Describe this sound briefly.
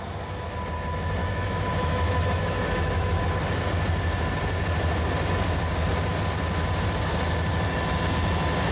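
Two EMD SD40-2 diesel-electric locomotives with turbocharged 16-cylinder 645 engines passing while pulling a freight train.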